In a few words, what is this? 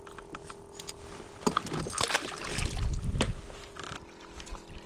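fish splash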